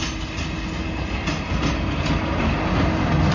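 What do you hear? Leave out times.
2ES6 electric freight locomotive approaching and passing close by at the head of a freight train, growing steadily louder, with wheels rumbling and clicking over the rail joints.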